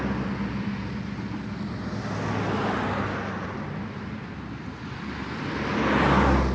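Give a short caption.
Road noise of a Honda car being driven, heard from inside the cabin.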